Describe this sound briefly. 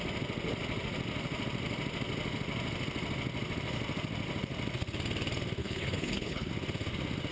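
Go-kart engine running close to the microphone, its pitch rising and falling a little as the throttle changes.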